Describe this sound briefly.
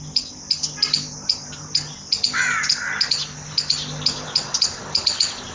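Palm squirrel calling.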